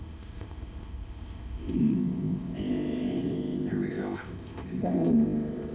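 Geobox spirit box putting out short, garbled voice-like fragments, first about one and a half seconds in and again near the end, over a steady low electrical hum. A fragment near the end is read as the words "Is that him".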